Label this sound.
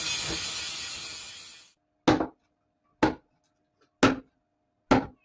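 hammer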